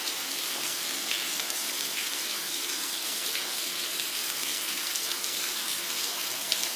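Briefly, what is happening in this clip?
Steady heavy rain falling on a yard and patio, with nearby drops ticking sharply now and then.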